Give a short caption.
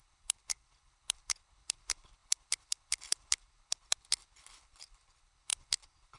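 Dozens of sharp, irregular clicks from a computer mouse and keyboard, often in quick pairs, over a faint steady low hum.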